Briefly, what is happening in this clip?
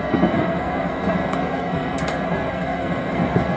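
Union Pacific freight diesel locomotives running with a steady, heavy engine rumble and several steady tones in it, with a few sharp high ticks scattered through.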